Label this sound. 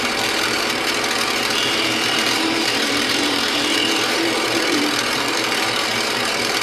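metal lathe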